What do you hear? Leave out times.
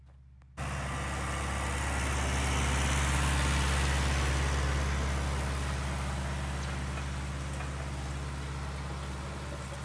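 Tractor engine running steadily under load while it pulls a disc harrow through dry, cloddy soil.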